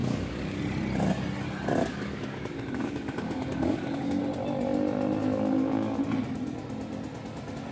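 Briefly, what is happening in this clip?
XN 150 Enduro dirt bike's 150cc two-stroke engine being ridden and revved. Several times its pitch climbs in quick steps and drops back as it accelerates up through the gears.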